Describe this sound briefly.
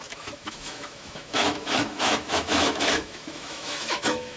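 Top cover of an Advantest R6581T bench multimeter being worked loose and slid off its case: rubbing and scraping with scattered clicks.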